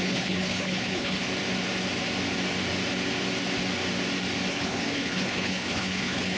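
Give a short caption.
Steady machine hum with a low, even tone, like a running fan.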